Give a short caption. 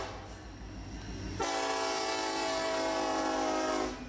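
Norfolk Southern EMD SD70ACe diesel locomotive rumbling in and sounding its horn for the grade crossing.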